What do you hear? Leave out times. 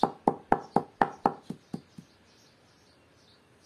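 Cleaver finely mincing fresh herbs on a wooden cutting board.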